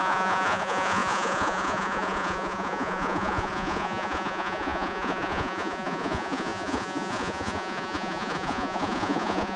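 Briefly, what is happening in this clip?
Steam locomotive 50 3648, a two-cylinder 2-10-0 of German class 50, approaching under steam with a steady hiss of steam from its cylinders.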